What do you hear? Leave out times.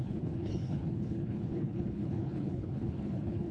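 Steady low cabin drone of a Boeing 747-400 in flight on approach, engine and airflow noise heard from inside the cabin at a window seat over the wing.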